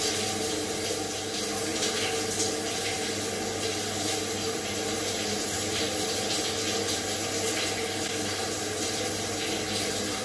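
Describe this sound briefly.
Ceiling-mounted rainfall showerhead running, a steady rush of water pouring onto a person's head and hands and the shower floor.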